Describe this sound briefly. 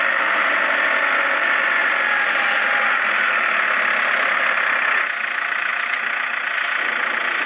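A farm tractor's engine running steadily while its front loader carries a wrapped round bale.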